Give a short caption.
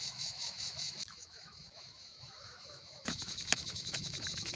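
Insects chirping in a fast, even, high-pitched pulse.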